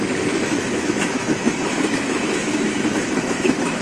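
Freight train of tank cars rolling past close by: a steady rumble and clatter of steel wheels on the rails.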